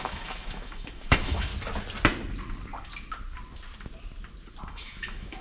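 A hiker's footsteps on a trail: irregular crunching steps, with two heavier ones between one and two seconds in.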